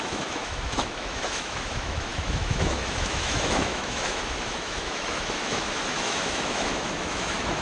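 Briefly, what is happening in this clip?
River water rushing over shallow rapids around an inflatable raft.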